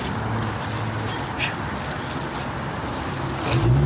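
Outdoor traffic ambience: a steady low hum of cars around a parking lot, with a louder low sound coming in near the end.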